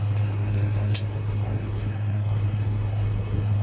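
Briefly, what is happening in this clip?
Steady low drone inside the cabin of a Boeing 747-400 taxiing at low power.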